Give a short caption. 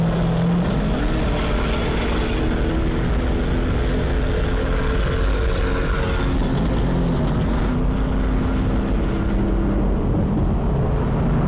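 Mercedes-Benz car engine pulling hard under acceleration.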